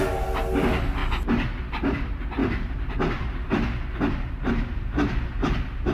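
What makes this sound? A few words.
toy train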